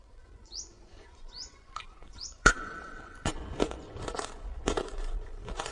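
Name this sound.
chewing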